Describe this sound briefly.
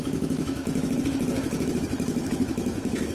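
A pocket quad's 125 cc Monkey-type four-stroke single-cylinder engine runs steadily at idle.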